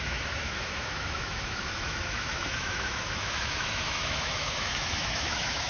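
Steady rush of splashing water from a pond fountain spraying into the water.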